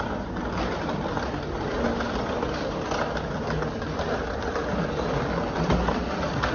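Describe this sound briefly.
Shopping cart rolling steadily over a tiled supermarket floor, its wheels and wire basket giving a continuous rattling rumble under the store's background noise.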